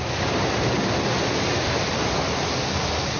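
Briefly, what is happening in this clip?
Sea waves breaking and washing up on a beach.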